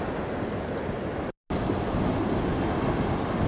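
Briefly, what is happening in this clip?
Wind buffeting the microphone over the rush of waves and boat wakes: a steady noise, heaviest in the low end.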